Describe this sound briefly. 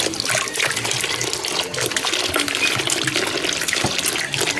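Water running and splashing steadily.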